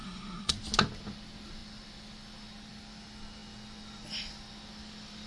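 Steady low electrical hum of an open refrigerator, with two quick knocks about half a second in and a fainter tick near the end.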